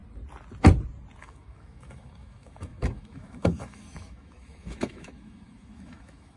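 Car door and its fittings being handled: one heavy thump about half a second in, then four lighter knocks and clicks spread over the next six seconds.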